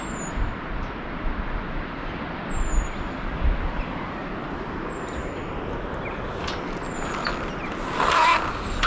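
A bird's short, high, falling whistle, repeated four times about two seconds apart, over steady outdoor noise with low wind rumble on the microphone. Near the end come a few louder short knocks.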